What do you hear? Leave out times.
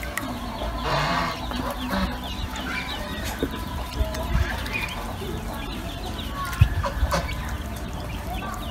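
Pekin and black ducklings peeping constantly as they swim in a basin of water, many short high peeps overlapping. A few louder fowl calls stand out.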